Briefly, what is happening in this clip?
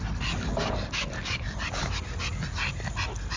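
Boston terrier puppies yipping and whimpering as they play.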